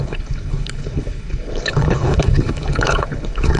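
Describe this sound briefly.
Sounds aboard a small boat at sea: a steady low drone with irregular knocks and bumps and some water noise.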